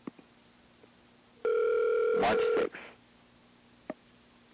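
Telephone ringback tone of an outgoing call heard over the line: a single steady ring lasting just over a second, with a few clicks and a faint low hum on the line.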